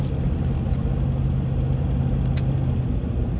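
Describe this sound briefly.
Car engine and tyre noise on an unpaved clay road, heard from inside the vehicle. The engine note dips early.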